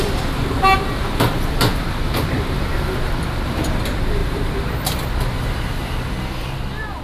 Ln., Beixin Rd., Tamsui Dist., New Taipei City - the corner of the road
In the corner of the road, Fried chicken shop, Traffic Sound
Binaural recordings